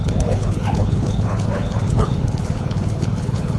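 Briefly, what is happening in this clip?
Motorcycle engines running steadily close behind running bullocks, whose hooves clop on the asphalt road, while men shout and call to the animals.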